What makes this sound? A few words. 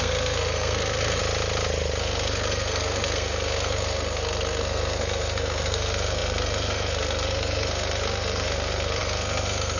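power tiller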